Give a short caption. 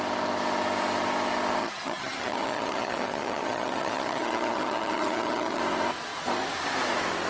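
Competition trial truck's diesel engine working hard at high revs while the truck climbs and tips over a steep bank, belching black smoke.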